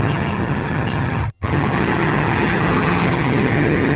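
Road traffic with a car passing, then, after a sudden brief dropout about one and a half seconds in, bus diesel engines running steadily as the buses pull slowly past close by.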